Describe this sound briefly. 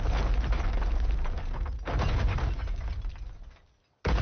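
Three heavy rumbling crashes, booms of breaking metal and rock debris. Each starts suddenly and dies away, with short silences between.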